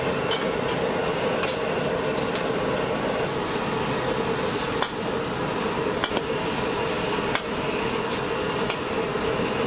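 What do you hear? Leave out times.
Metal spatula clanking and scraping against a steel wok as pad thai noodles are stir-fried, many sharp irregular clacks over steady sizzling.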